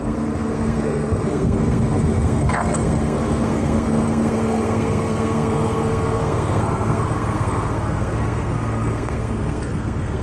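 A motor vehicle's engine running steadily with road noise; its hum drops to a lower pitch about halfway through. A single short sharp knock about two and a half seconds in.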